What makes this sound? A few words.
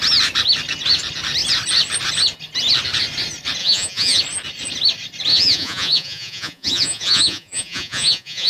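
bird call recording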